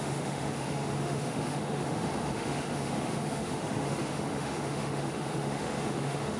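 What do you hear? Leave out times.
Fire engine's diesel engine running steadily while it pumps water to a hose, with a constant hiss over a low drone.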